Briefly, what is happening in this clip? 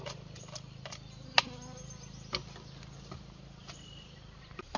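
A blade chopping sugarcane stalks: about a dozen sharp, single chops at an uneven pace.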